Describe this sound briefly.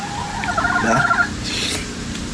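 Domestic chickens calling.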